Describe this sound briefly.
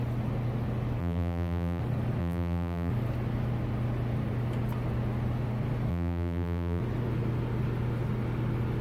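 Steady low machine hum, one pitch held with its overtones, under a faint even hiss.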